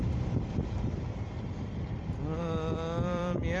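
Road and wind rumble from inside a moving car. About halfway in, a man's drawn-out voice sound starts over it and runs into speech.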